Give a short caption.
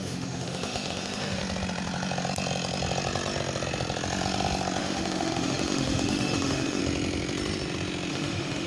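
Husqvarna 560 XP two-stroke chainsaw running steadily at idle.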